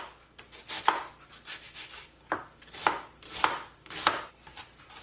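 Chef's knife slicing through a half onion and knocking on a plastic cutting board: single unhurried cuts, about one every half second to a second.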